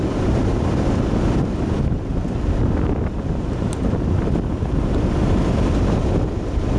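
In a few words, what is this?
jeep engine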